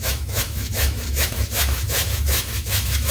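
Badger-hair shaving brush working lather over a stubbled face: faint brushing in quick, even strokes, about four or five a second.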